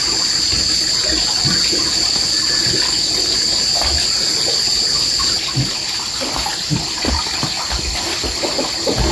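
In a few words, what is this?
insects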